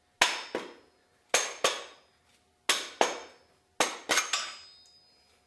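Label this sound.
mallet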